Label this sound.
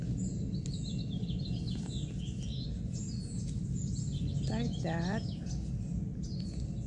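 bird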